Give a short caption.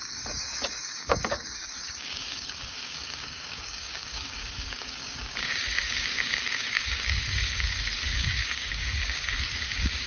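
Lamb chops and chopped vegetables sizzling in a frying pan over a rocket stove.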